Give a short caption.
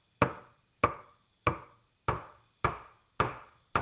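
About a dozen sharp, evenly paced hammer blows drive a metal pin into the hole in a wooden hammer handle.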